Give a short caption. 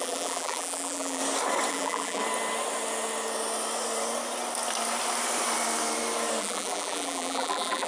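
Steady mechanical whine whose pitch wavers and glides.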